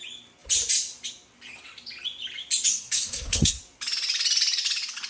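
Budgerigar chirping in short calls, a loud thump a little past halfway as the bird lands on the perch, then about a second of rapid chattering warble.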